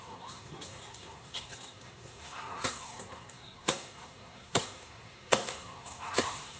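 A string of sharp knocks, about one a second, starting about halfway in, over faint background sound.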